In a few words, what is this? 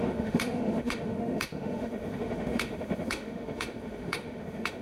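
hammer and anvil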